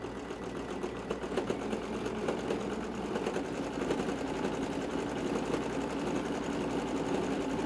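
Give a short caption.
Home sewing machine running steadily at speed, its needle stitching rapidly in free-motion embroidery.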